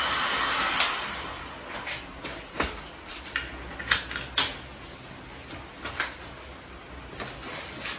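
Heat gun blowing on a stuck clutch hub nut, a steady hiss that fades out about a second in. Scattered light clicks and knocks follow.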